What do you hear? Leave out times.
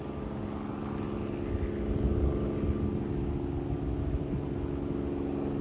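Bell 47 helicopter in flight.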